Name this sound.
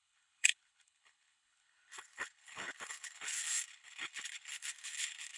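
motorcycle engine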